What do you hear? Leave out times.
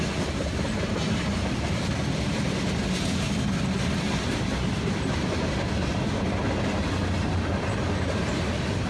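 Freight cars of a long mixed manifest train rolling past.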